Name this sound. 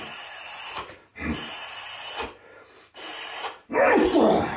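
breathing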